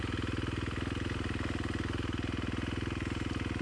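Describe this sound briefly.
Yamaha dirt bike engine running at a steady low speed on a trail ride.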